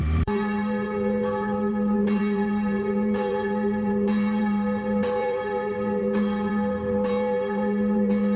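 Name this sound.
church bell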